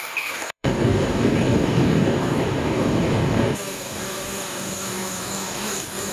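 A loud rushing noise for the first few seconds, then the buzzing whine of a small quadcopter drone's propellers, its pitch wavering slightly, as the drone lifts off from a raised hand.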